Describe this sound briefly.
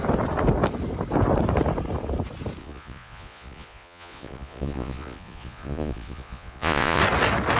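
Strong wind buffeting the microphone in gusts.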